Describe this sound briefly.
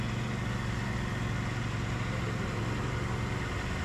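Can-Am Renegade 1000R ATV's V-twin engine running under way on a dirt trail.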